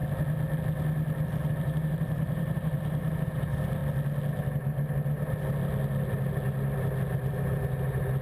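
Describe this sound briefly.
Garden pulling tractor's engine running steadily at speed.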